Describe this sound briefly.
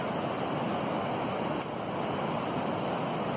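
Kaveri river in flood, fast muddy water rushing steadily past.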